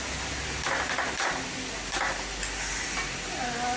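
A spatula knocking and scraping against a stainless steel mixing bowl full of brownie batter: a quick cluster of sharp clicks about a second in and a couple more just after two seconds.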